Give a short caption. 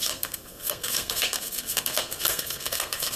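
A deck of oracle cards being shuffled by hand.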